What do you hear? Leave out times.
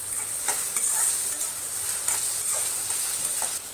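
Chopped onions sizzling steadily in hot oil in a steel kadai, with a metal spoon scraping and clicking against the pan now and then as they are stirred toward golden brown.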